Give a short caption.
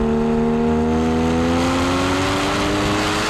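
Porsche 981 Cayman S's mid-mounted 3.4-litre flat-six, heard from inside the cabin, pulling hard at speed on track.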